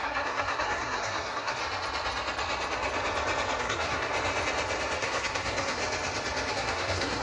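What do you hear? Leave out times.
Reading & Northern steam train, double-headed by locomotives 2102 and 425, rolling past with a steady, even rush of wheel and rail noise.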